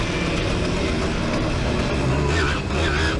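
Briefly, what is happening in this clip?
Simson moped's two-stroke single-cylinder engine running hard at high revs, heard from a camera mounted on the moped.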